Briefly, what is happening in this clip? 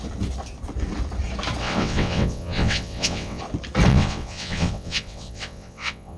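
Clunks, clicks and knocks of hands and tools working in an SUV's open engine bay while a battery is fitted.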